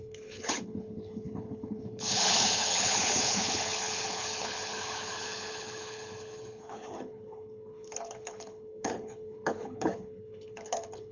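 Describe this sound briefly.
A metal spoon scraping and stirring dry oats in an aluminium pot on the stove.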